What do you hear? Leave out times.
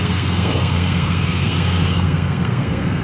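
Caterpillar excavator's diesel engine running steadily with a low drone as the demolition grapple arm moves.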